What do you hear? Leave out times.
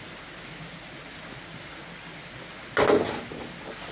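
Steady high buzz of insects.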